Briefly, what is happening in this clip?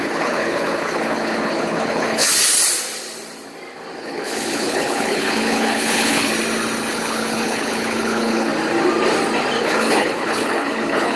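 New York City subway trains running through an underground station: a steady loud rumble of wheels on rail and motor hum.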